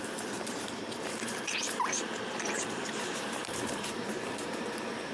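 Burning paper plates crackling in open flame on a small grill: a steady hiss with scattered sharp snaps and clicks, the loudest about one and a half and three and a half seconds in.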